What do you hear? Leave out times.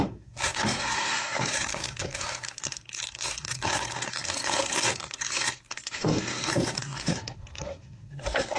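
Handling noise from unboxing a gaming headset: the cardboard box being opened, black plastic packaging trays lifted out and set down with knocks, and the clear plastic bag around the headset crinkling. It comes as irregular short rustles, tears and thunks with brief pauses.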